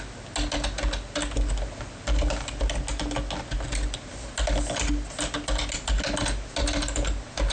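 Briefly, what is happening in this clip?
Typing on a computer keyboard: irregular runs of keystrokes with short pauses between.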